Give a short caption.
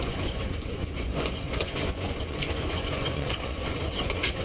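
Mitsubishi Lancer Evolution IV's turbocharged four-cylinder engine heard from inside the stripped rally car's cabin, revving hard, its pitch climbing and dropping through gear changes.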